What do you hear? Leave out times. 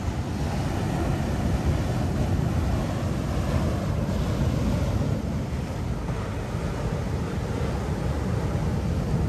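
Ocean surf breaking and washing through boulders on a rocky shore.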